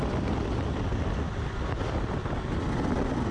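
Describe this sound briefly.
Enduro dirt-bike engines revving, their pitch rising and falling as the throttle opens and closes, over heavy wind noise on the microphone.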